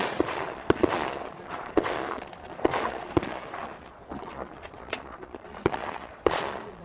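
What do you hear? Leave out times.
Semi-automatic rifle firing many sharp shots in quick strings of two to several.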